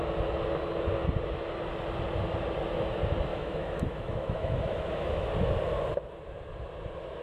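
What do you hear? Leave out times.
Jet airliner engines running with a steady whine over a broad rush of engine noise, and wind rumbling on the microphone.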